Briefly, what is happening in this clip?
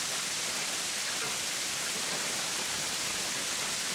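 Hail and rain pelting down in a thunderstorm: a dense, steady hiss that does not let up.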